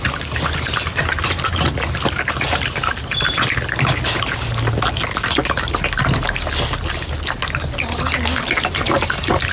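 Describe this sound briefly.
Boston Terrier mother licking her newborn puppy clean right after its birth: a faint, continuous run of wet licking and smacking clicks.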